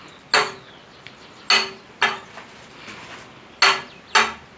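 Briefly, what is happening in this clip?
Metal spoon clinking against a ceramic bowl while stirring ceviche.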